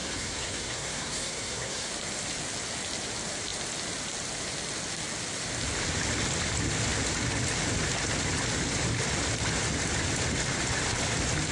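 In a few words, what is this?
rain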